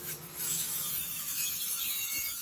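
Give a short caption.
Milwaukee Fuel cordless compact cut-off saw cutting into a floor.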